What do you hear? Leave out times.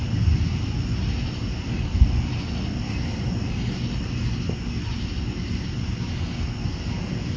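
Crickets and other insects chirping steadily in a high, pulsing chorus over a low rumble.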